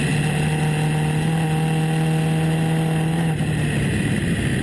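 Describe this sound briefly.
KTM 950 Adventure S's V-twin engine running under way on a dirt track.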